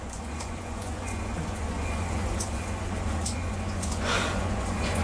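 Steady rain, with scattered drops ticking close by over a constant low hum. About four seconds in, a brief hiss swells up and fades.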